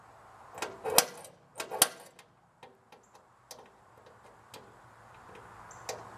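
Spring-loaded automatic center punch snapping as it is pressed into an aluminum trailer deck: two sharp clicks about a second apart, each with a smaller click just before, then a few faint ticks. It is punching dimples to guide the drill bit for pilot holes.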